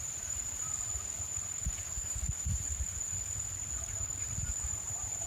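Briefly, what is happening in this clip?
Insects trilling in a grass field: one steady, high-pitched trill that does not change.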